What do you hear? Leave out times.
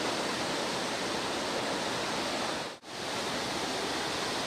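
Steady rush of a river in flood, fast muddy water churning over a weir.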